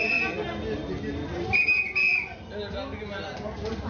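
A whistle blown in short shrill blasts of one steady high pitch, one at the start and two close together about two seconds in, over the chatter of a dense crowd.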